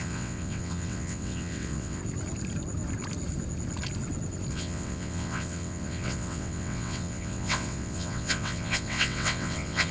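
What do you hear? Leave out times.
Shallow muddy water sloshing and splashing as hands pull rice seedlings from a flooded nursery bed and swish the mud off their roots.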